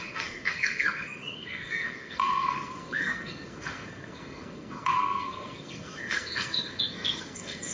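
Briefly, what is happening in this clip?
Birds singing: a mix of chirps and trills.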